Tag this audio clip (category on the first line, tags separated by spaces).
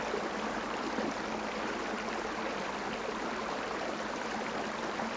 Sound effects > Natural elements and explosions
brook filed recording river stream water